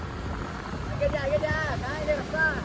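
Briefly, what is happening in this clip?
Motorbike engine running steadily on the move, with wind noise on the microphone. Brief, indistinct voices can be heard over it early on.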